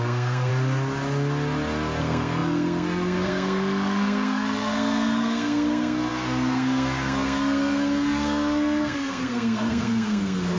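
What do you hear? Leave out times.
Honda K-series four-cylinder engine, freshly built with high cams, Wiseco pistons and Manley rods, in an EK Civic on a chassis dyno.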